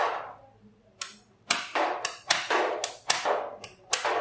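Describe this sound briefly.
Small magnet balls clicking and clacking as they are handled: they snap onto one another and are pressed and slid into flat slabs by hand. The clicks come in quick, irregular runs, some blurring into short rattles, with a couple of brief lulls.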